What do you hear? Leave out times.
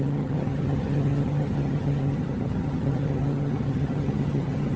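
Steady drone of a combine running and harvesting corn, heard from inside the cab.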